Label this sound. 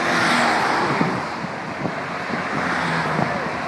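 motorcade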